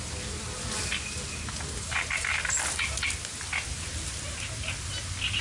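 Small birds chirping faintly, scattered short high calls, with a quick run of short notes near the end, over a low outdoor rumble.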